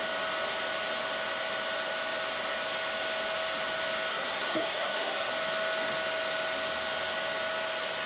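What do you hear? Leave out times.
RTI Vortex 4200 wide-format inkjet printer running while opened for service: a steady fan whir with a constant hum tone over it.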